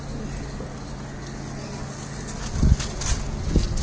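Sponge-gourd vines and leaves handled and pulled by hand: faint rustling, then two dull thumps a second apart near the end.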